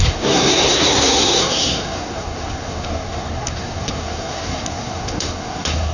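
A noisy breath out lasting about a second and a half, then quiet room tone broken by two short sharp clicks near the end, the first of them the loudest sound.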